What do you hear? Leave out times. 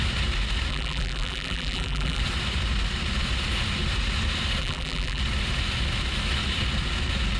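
Kawasaki Ninja H2's supercharged inline-four running steadily at motorway cruising speed, with wind buffeting the microphone as a constant low rumble.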